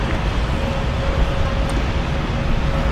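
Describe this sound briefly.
Steady low rumble of outdoor city ambience, like engines or traffic at some distance, with a faint continuous hum.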